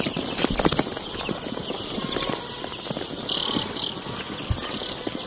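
A flock of young chicks peeping, short high chirps from many birds, over a dense patter of small clicks and taps.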